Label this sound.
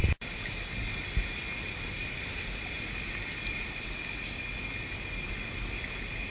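wind noise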